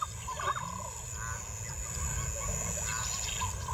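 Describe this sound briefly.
Wild birds chirping and calling in quick short notes, over low growling from lions during a mating attempt.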